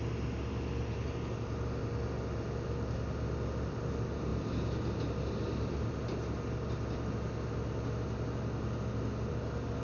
Heurteauville, France - Jumièges ferry
The Jumièges ferry charging cars and crossing the Seine river.
17 September 2016, 12:00